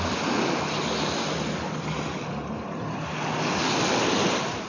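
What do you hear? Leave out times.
Small waves washing up the sand at the water's edge.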